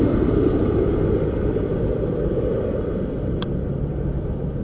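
Jet noise of a Boeing 737 MAX 8's CFM LEAP-1B engines on final approach: a low rushing sound fading steadily as the airliner flies away. A single short high click comes about three and a half seconds in.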